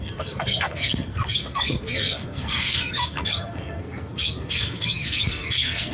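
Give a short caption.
Rose-ringed parakeets chirping and squawking in many short, quick calls while they eat seeds from a hand. A few sharp clicks come from their beaks working the seeds.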